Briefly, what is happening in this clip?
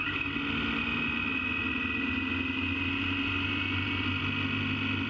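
Motorbike engine running while riding along, its pitch climbing and falling several times with the throttle.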